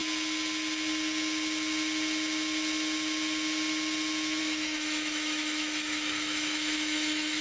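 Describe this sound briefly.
A Stern rotary tool held in the lathe's toolpost runs at a steady high whine as its small grinding stone grinds the bore and outside of a pipe section turning in the lathe chuck. This is finish-grinding to smooth the surface.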